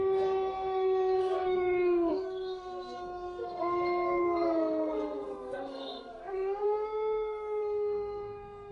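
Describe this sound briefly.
Several dogs howling together in long, overlapping howls, each tailing off with a falling pitch.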